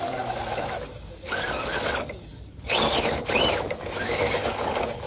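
RC rock crawler's electric motor and gear train whining in several short bursts as the throttle is worked, the pitch rising and falling in each burst.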